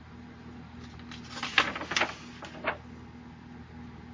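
Paper instruction booklet being picked up and its pages turned: a few short rustles of paper, the loudest about one and a half seconds in and another about two and a half seconds in.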